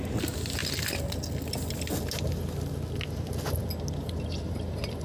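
Scattered light metallic clicks and taps from a drum brake shoe hold-down spring and its retainer cup being handled and pressed into place against the backing plate.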